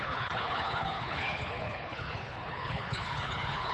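Volleyball gym ambience: overlapping voices over a steady low rumble, with ball thuds and a few short squeaks.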